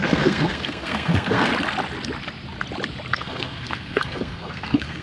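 Kayak paddle strokes: the double-bladed paddle dips and splashes into the lake on alternate sides, loudest in the first two seconds.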